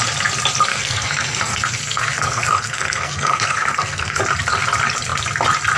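Block of tofu frying in hot oil in a pan: a steady sizzle full of small crackles.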